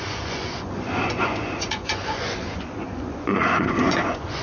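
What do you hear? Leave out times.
Small metal fittings and tools clinking and rubbing as they are handled.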